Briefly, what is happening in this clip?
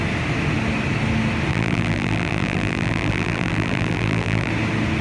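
Band sawmill line running.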